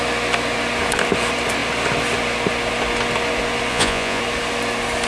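Light clicks and taps of multimeter test probes being placed against a removed space-heater element, over a steady electrical hum.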